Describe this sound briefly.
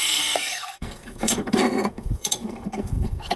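Scattered knocks and clinks of steel pieces being handled.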